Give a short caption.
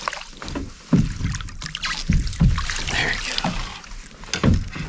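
A lake trout being landed beside a canoe.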